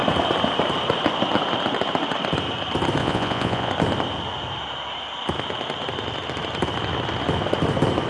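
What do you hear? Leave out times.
Large fireworks display: dense, continuous crackling and popping from many shells and fountains, swelling and easing in waves, with a steady high-pitched tone running underneath.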